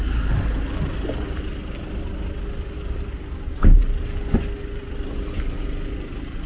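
A 2017 Volkswagen Golf's door shut with one heavy thud about three and a half seconds in, followed by a lighter knock, over a low steady rumble.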